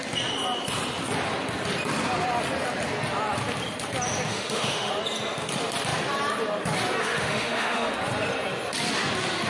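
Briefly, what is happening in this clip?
Indistinct voices chattering in a reverberant sports hall, with a volleyball thudding on the wooden floor now and then in sharp knocks.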